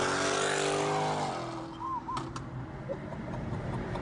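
Car engine pulling at high revs under hard acceleration, its note holding steady and then dropping and fading about one and a half seconds in as the throttle closes, leaving steady road noise heard from inside the car.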